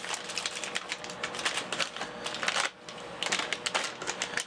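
Plastic snack bag being torn open and handled, a dense run of crinkles and crackles with a short pause about three seconds in.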